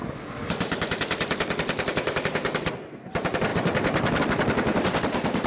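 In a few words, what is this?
machine gun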